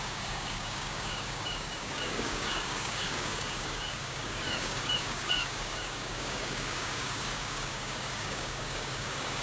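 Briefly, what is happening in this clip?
Ocean waves washing over a steady low drone like a ship's engine.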